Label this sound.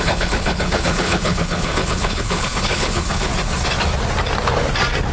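steam whistle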